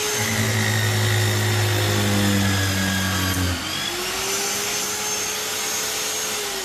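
Electric magnetic drill motor running. For about three seconds its pitch sags and a deep hum joins it while the bit cuts into a square steel tube. The motor then picks back up and begins winding down near the end.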